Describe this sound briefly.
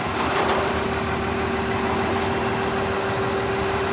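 Concrete mixer truck's diesel engine idling steadily.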